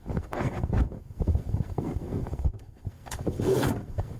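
Camera handling noise: irregular knocks, bumps and rubbing as the camera is picked up, moved about and set down.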